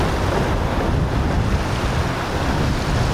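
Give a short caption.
Steady wind buffeting the microphone over the continuous rush of waves and boat wake.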